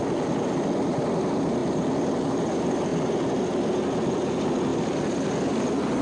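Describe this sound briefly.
Large military helicopter hovering low overhead: a steady, loud rush of rotor and engine noise with a faint steady high whine on top.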